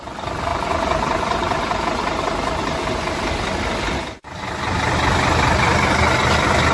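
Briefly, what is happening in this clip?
Scania G320's nine-litre five-cylinder diesel engine idling steadily.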